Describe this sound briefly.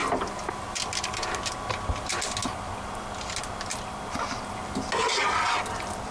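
A spoon scraping filling out of a stainless steel pot.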